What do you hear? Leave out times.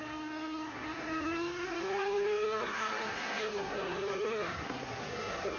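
Yamaha R6's 600 cc inline-four engine at high revs on track, its pitch climbing and stepping down at each gear change.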